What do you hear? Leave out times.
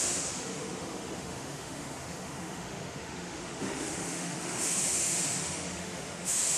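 VMC850 vertical CNC machining center drilling holes in steel plate under flood coolant: a steady machine hum under a rush of coolant spray.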